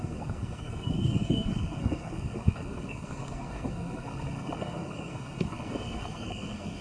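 Water churning and splashing around a kayak driven by a Newport Vessels 55 lb thrust electric trolling motor fitted with an aftermarket cast prop, a little louder for a moment about a second in.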